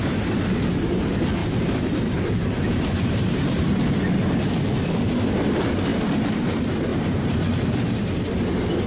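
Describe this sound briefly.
Double-stack intermodal well cars rolling past: a steady rumble of steel wheels on rail that holds even throughout, strongest in the low range.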